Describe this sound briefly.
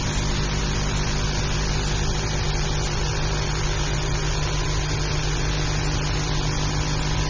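Steady electrical hum with hiss, unchanging throughout: the noise of an old film soundtrack or transfer, with no other sound standing out.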